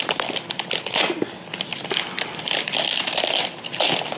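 Gift wrapping paper crinkling and crackling in irregular bursts as a toddler's hands pull at a wrapped present.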